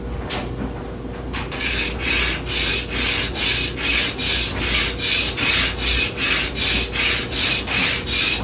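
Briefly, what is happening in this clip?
A small stone rasping back and forth against a steel hand file as it is carved.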